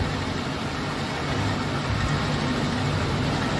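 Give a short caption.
Hot oil in a kadhai sizzling and bubbling steadily around frying dough balls, over a steady low hum.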